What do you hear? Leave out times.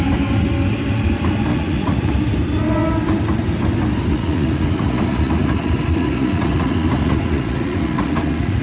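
Sydney Trains double-deck electric suburban trains (Waratah and Tangara sets) running past close by: a steady low rumble of wheels on rail with some clatter, and an electric traction whine made of several tones that glide slowly in pitch.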